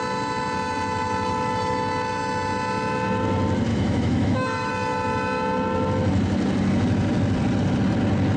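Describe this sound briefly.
Diesel locomotive horn of Grand Trunk Western 5846 blowing for a grade crossing: a multi-note chord in separate blasts, long, short, long.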